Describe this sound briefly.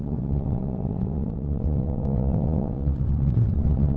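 Ford Mustang Shelby GT350's 5.2-litre flat-plane-crank V8 running under way, heard from inside the cabin.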